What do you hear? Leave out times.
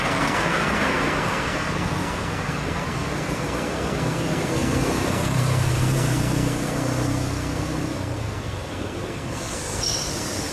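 Light road traffic: motor vehicles passing one at a time, each a swell of engine and tyre noise, about five passes.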